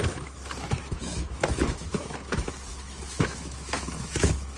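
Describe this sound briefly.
Small cardboard product boxes being picked up and shuffled about in a cardboard carton: irregular knocks, taps and scrapes of cardboard on cardboard, over a steady low hum.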